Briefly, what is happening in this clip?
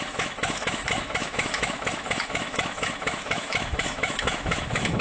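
Single-cylinder stationary diesel engine running steadily, belt-driving an irrigation water pump.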